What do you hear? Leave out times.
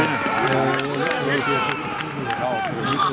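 Several young footballers shouting and cheering at once, celebrating a goal.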